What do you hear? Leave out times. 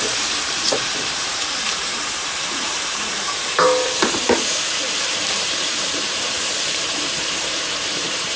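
Pork pieces sizzling as they fry in a wok over a wood fire.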